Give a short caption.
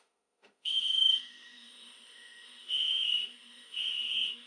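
A Fire-Lite dual-action fire alarm pull station snaps as it is pulled.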